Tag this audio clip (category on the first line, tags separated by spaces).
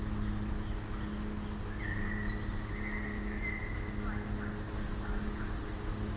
Soundscapes > Nature
meadow raspberry-pi field-recording